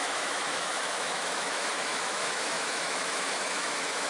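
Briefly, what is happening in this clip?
PET bottle label-removing machine running with its high-pressure water jets: a loud, steady rush of spraying and pouring water.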